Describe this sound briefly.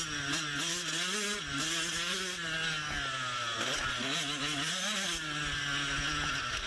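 Husqvarna TC 85 two-stroke motocross engine under way, revving up and dropping off over and over as the rider works the throttle and gears.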